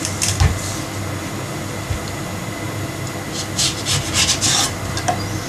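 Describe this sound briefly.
Kitchen knife cutting into whole oranges on a wooden cutting board: rasping strokes through the peel with scattered small clicks, and a few dull knocks on the board. A steady low hum runs underneath.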